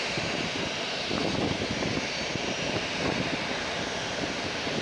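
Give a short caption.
Widebody jet airliner taking off at full thrust.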